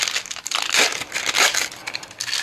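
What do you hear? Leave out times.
Trading cards slid and flicked through by hand with small scattered clicks.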